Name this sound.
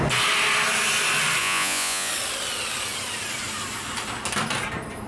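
jigsaw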